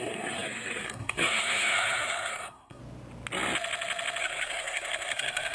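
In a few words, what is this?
model armoured car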